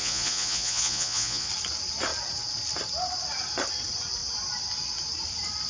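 A young macaque biting and chewing a ripe yellow fruit held out by hand: a few short wet smacking clicks about two, two and a half and three and a half seconds in, over a steady high hiss.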